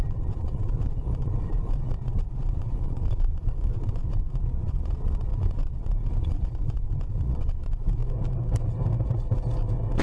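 Dashcam sound of a car on the move: a steady low rumble of engine and road noise heard from inside the cabin. Near the end a single sharp bang, the impact of a van colliding with the car.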